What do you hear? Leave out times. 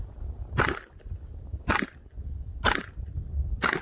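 Suppressed CZ Scorpion Evo 3 9mm carbine firing single aimed shots, about sixteen in a row.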